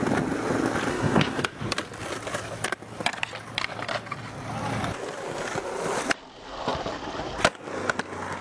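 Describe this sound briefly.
Skateboard wheels rolling on concrete, with many sharp clacks as the board pops, hits ledges and lands.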